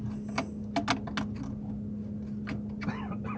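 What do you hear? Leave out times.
Irregular light clicks and taps, a dozen or so, over a steady low hum.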